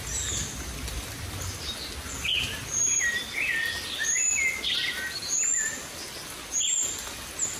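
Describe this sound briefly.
Birds chirping and calling.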